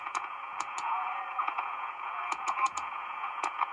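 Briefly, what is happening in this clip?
CB radio receiver hissing with static through its speaker while the channel selector is stepped down through the channels.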